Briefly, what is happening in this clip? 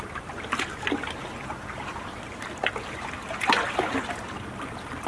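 Small waves lapping and trickling against racing canoe hulls and start-line floats: a steady watery wash, with a few brief louder moments.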